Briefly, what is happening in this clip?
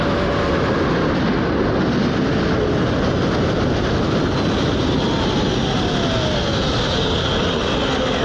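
Arrma Limitless RC speed-run car driving at high speed, heard from its onboard camera: a dense rush of wind and tyre noise with a motor whine that slides down in pitch.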